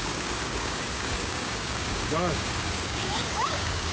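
Water from a tiered fountain falling and splashing steadily into its basin.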